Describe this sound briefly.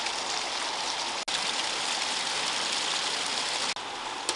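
Steady rushing hiss of falling water.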